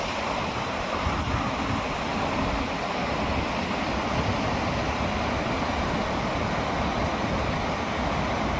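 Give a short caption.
Steady rush of water from a man-made waterfall cascading down over rocks, mixed with wind buffeting the microphone in low rumbles.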